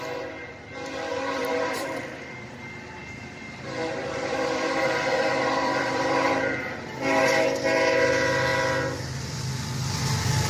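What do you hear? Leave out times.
Freight train passing.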